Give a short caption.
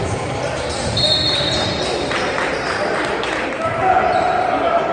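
A basketball dribbled and bouncing on a hardwood gym floor during a game, in the echo of a large gymnasium, over the voices of players and spectators calling out and chatting.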